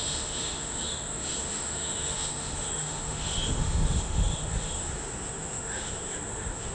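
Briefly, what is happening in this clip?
Outdoor suburban ambience heard from high up: many small birds chirping on and off, over a steady high insect drone and a constant low rumble of distant traffic.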